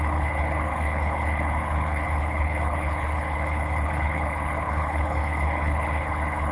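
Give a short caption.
Light aircraft's engine and propeller running steadily in level flight, a constant drone heard inside the cockpit.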